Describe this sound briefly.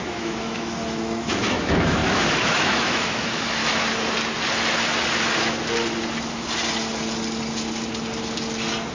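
Kobelco hydraulic excavator's diesel engine running with a steady hum while its steel bucket digs gravel out of an open-top steel gondola rail car.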